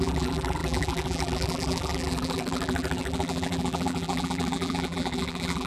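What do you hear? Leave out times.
Twin-turbocharged 383 cubic inch V8 of a VH Holden Commodore drag car running loud and steady at low speed close by as the car rolls off.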